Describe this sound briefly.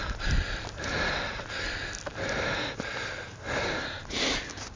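A man breathing hard and fast, out of breath from climbing a long flight of steps: a steady run of heavy breaths, a few of them sharper and louder.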